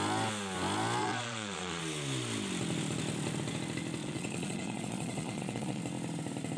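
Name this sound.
brush cutter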